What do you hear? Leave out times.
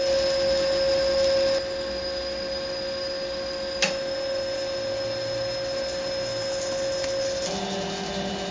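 Stepper motors of a CNC hot-wire foam cutter driving the X and Y axes through a cut, a steady whine of several tones that shifts pitch a few times as the moves change.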